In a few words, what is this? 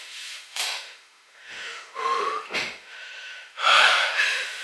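breathing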